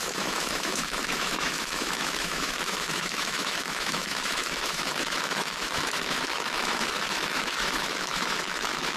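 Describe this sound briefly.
Light rain falling.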